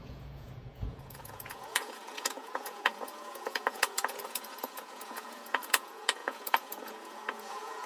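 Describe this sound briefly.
Rolling pin rolling out laminated croissant dough on a floured work surface.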